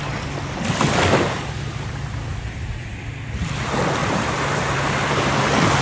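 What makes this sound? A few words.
ocean waves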